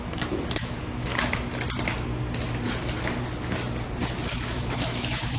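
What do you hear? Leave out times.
Plastic packaging rustling and crinkling with many quick light clicks and taps, as a graphics card is unwrapped and handled. A low steady hum runs underneath.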